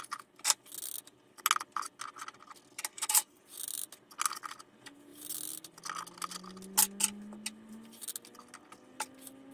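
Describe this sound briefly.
Rough stones clicking and knocking against each other and against a glass tank's black board base as they are set in place one at a time, with some scraping.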